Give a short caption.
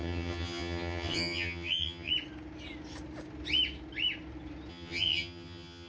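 Repeated short, high chirping calls from small animals, coming singly and in quick little clusters, over a steady low hum.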